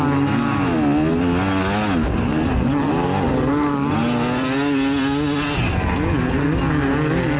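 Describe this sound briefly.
Fantic XE 300 two-stroke enduro motorcycle engine revving up and down over and over.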